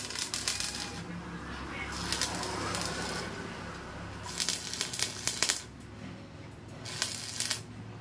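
Stick (arc) welder crackling and sizzling as it welds the steel frame of a tricycle sidecar. The arc strikes in about five short runs of half a second to a second and a half each, with brief pauses between.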